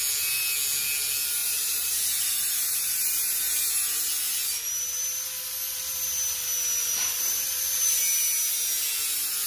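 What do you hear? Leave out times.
Angle grinder with an abrasive disc grinding down a weld on stainless steel tube, its motor pitch dipping slightly as the disc bears on the metal.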